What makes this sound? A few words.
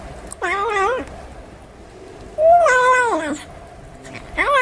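cat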